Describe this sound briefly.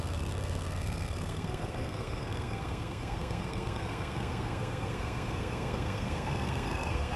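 Moto Guzzi V85TT's air-cooled transverse V-twin running while the bike is ridden along a winding road, its low engine note swelling and easing several times with the throttle, under a steady rush of wind.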